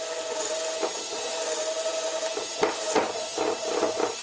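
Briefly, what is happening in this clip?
Scattered knocks and clicks of boards and bar clamps being handled.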